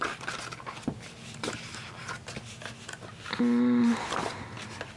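Glossy pages of a K-pop album photo book being leafed through and handled, giving scattered short rustles and soft paper clicks. A brief hummed "mm" about three and a half seconds in.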